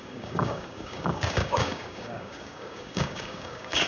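Punches from boxing gloves landing during an exchange in the ring: a series of sharp thuds, a quick cluster of them about one and a half seconds in, and more near the end.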